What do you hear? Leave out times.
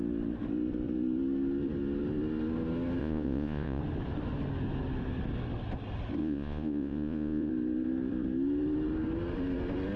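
Off-road vehicle engine running hard while driving, its revs rising and falling again and again.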